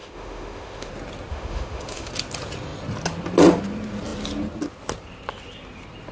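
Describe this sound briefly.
Scissors snipping through paper: a run of short, crisp cuts at an uneven pace.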